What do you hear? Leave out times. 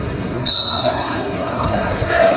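Referee's whistle.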